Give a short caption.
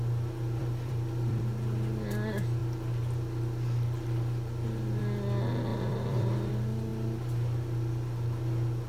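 A young woman's short wordless vocal sounds, four or five of them with pauses between, some sliding in pitch, over a steady low electrical hum.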